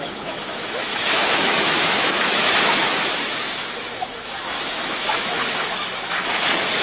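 Sea waves washing onto a sandy shore as a steady hiss of surf that swells about a second in and again near the end.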